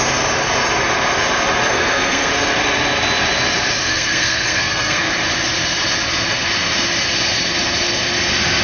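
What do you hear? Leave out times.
Boeing CH-47F Chinook running on the ground, its twin Lycoming T55 turboshaft engines and tandem rotors turning. A high turbine whine rises slowly in pitch over a steady loud rush.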